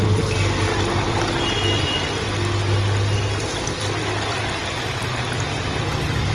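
Onion and gram-flour pakoras deep-frying in hot oil in a steel kadhai: a steady sizzle and bubbling as batter is dropped into the oil, over a low steady hum.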